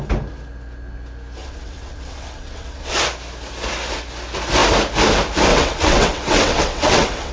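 Two knocks at the very start. Then a plastic trash bag is shaken open with a run of about eight crinkly rustling flaps, roughly two a second, loudest near the middle of the run.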